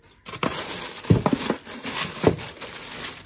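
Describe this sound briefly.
Tissue paper crinkling and rustling in several bursts as sneakers are unwrapped and lifted out of a cardboard shoebox.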